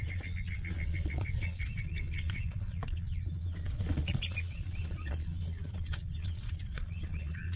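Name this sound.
duckling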